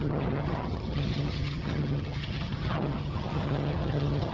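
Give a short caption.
Wind buffeting the microphone of a GoPro action camera on a mountain bike descending a forest trail, with the tyres rolling and crunching through dry fallen leaves and the bike knocking over rough ground.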